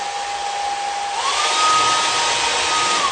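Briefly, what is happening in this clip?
Handheld hair dryer blowing on its cool shot, unheated air.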